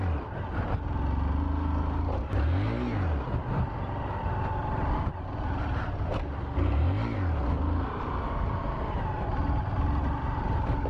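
Honda CG 125 Fan's single-cylinder four-stroke engine running hard during a wheelie-circle attempt, the revs rising and falling several times as the throttle is worked.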